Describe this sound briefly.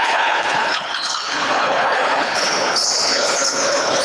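Live basketball play in a large gym hall: the ball bouncing on the court, sneakers squeaking, and players calling out, all echoing in the hall.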